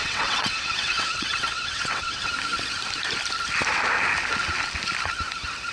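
Water lapping gently against an inflatable boat's hull, with scattered small clicks and a brief rustling swell about three and a half seconds in. A thin steady whine runs underneath.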